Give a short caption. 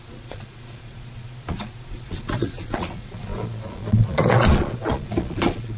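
Handling noise as the recording phone is picked up and moved.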